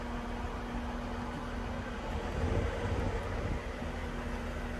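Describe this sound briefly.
2012 Caterpillar 930K wheel loader's diesel engine running while the bucket is curled back and lifted.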